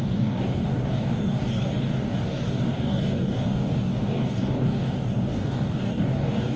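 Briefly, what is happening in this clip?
Gas blowtorch flame hissing steadily as it heats small steel filing discs to harden them.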